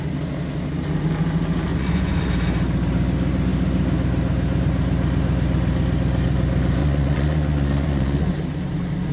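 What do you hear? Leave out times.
Dodge pickup truck's engine running at low speed as the truck crawls through soft beach sand in two-wheel drive, heard from inside the cab.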